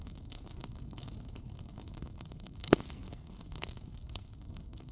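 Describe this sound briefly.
Wood fire crackling in a fireplace: irregular sharp pops and snaps over a faint low rumble.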